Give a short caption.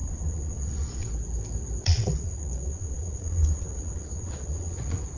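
Small plastic Lego pieces clicking and tapping as they are pressed together and set down on a wooden table.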